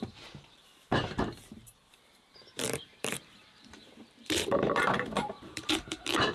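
Large knife cutting through a whole hard-skinned pumpkin on a wooden board: the rind gives way with a sharp crack about half a second in and two more near the middle, then a couple of seconds of dense crunching and cracking as the pumpkin splits open.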